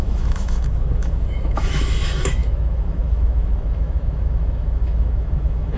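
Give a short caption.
Deutsche Bahn ICE 1 electric high-speed train running, heard from inside the carriage.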